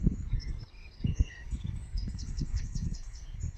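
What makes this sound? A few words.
bird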